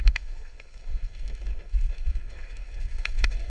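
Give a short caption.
Mountain bike clattering down a rocky trail: irregular sharp knocks and rattles from the frame and wheels striking stones, over a steady low rumble on the GoPro Hero 3+ microphone.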